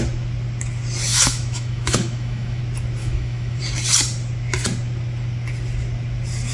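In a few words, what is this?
trading cards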